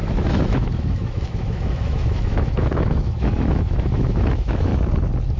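Small fishing boat's motor running steadily at sea, with wind buffeting the microphone and a few short knocks or splashes.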